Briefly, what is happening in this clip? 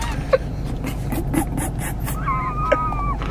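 Plastic scoop and powder tub clicking and rustling as pre-workout powder is scooped and carried to a shaker bottle.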